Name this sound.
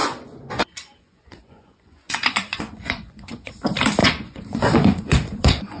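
chair caster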